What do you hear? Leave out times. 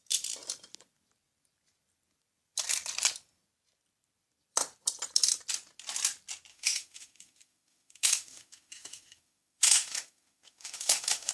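Hot Wheels die-cast toy cars clinking and clattering as they are picked up, rummaged through and set down on a wooden floor, in a dozen or so short bursts with silent gaps between.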